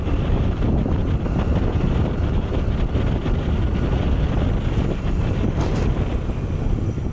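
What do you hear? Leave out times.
Loud, steady wind rumble buffeting the microphone, starting abruptly just after the picture cuts in.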